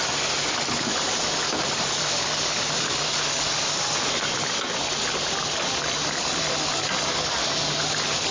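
Hot oil sizzling steadily with many small crackles as battered food deep-fries, with one sharp click about halfway through. The sizzle eases near the end.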